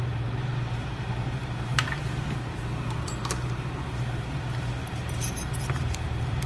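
Steady low hum at the repair bench, with a few faint, light clicks of small metal tools such as tweezers and a soldering tip touching the phone's circuit board.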